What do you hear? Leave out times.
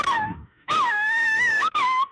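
Chihuahua puppy howling in a string of short, wavering howls with brief breaks between them, a few sliding down in pitch.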